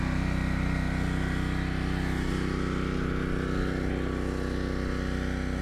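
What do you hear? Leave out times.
A gas pressure washer's 6.5-horsepower Predator engine runs steadily, with water spray hissing from the wand.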